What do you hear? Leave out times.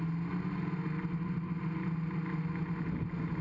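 Gaui 500X quadcopter's electric motors and propellers running steadily in flight, heard from the camera on board: a constant hum and whine with no break.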